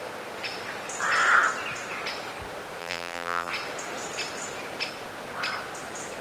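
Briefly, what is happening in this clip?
Birds chirping: many short, high chirps repeat throughout, with a few louder calls standing out.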